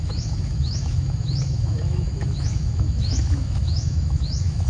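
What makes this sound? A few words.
animal call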